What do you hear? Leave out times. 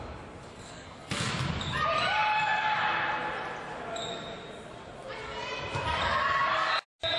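Volleyball rally in a gymnasium: several sharp thuds of the ball being struck, under continuous shouting from players and spectators. Everything echoes in the large hall.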